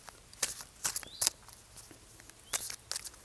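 Oracle cards being shuffled and handled: a few faint, uneven clicks and rustles of the cards.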